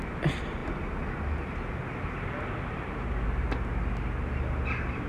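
Steady low outdoor background rumble, a little stronger in the second half, with a few faint short ticks from time to time.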